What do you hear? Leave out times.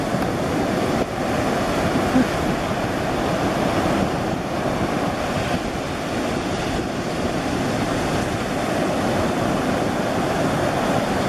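Ocean surf breaking and washing ashore in a steady rush, with wind buffeting the microphone.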